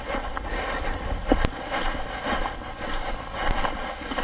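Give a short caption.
Wind buffeting the microphone: a low, gusting rumble that rises and falls, with a few sharp clicks or knocks.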